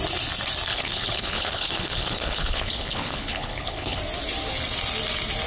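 Chopped onions frying in hot oil with whole garam masala in an aluminium kadai: a steady high sizzle with small crackles, easing off briefly about three and a half seconds in.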